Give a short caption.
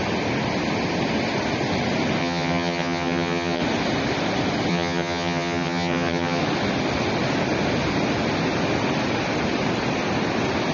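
Steady rushing of a fast, swollen mountain river in white-water flow.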